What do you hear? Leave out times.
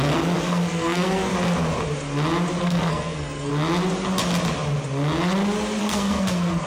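Honda Brio's engine blipped repeatedly at standstill through an aftermarket valvetronic exhaust.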